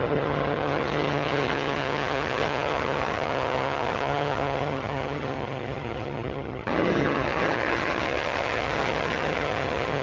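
NASCAR Craftsman Truck Series race trucks' V8 engines running at speed, a loud, dense, steady engine sound. It sags slightly, then jumps abruptly louder about six and a half seconds in.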